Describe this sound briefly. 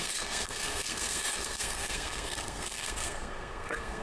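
Close-up eating sounds from a plate of king crab legs: a run of small crackles and clicks.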